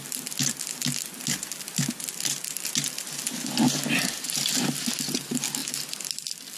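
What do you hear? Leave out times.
A knife whittling small wooden sticks, with irregular scraping and clicking, over a campfire's crackle.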